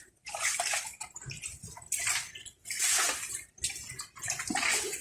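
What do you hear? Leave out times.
Hands groping through shallow muddy water for fish, sloshing and splashing in irregular bursts.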